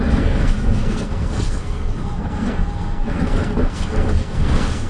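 City bus driving along, heard from inside the cabin: a steady low rumble of engine and road, with the body and fittings rattling and clattering over the road surface.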